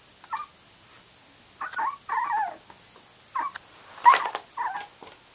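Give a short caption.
Twelve-day-old Samoyed puppies squeaking and whimpering in a long run of short calls, many sliding up or down in pitch.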